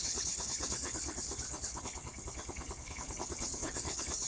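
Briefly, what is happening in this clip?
Kai Shun Gold chef knife's steel blade being stroked back and forth across the wet 1000-grit side of a Kai combination whetstone: a rapid, steady scraping rub.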